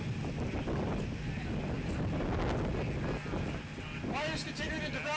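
Loud steady rumbling noise with a constant low hum beneath it, and a man's voice starting near the end.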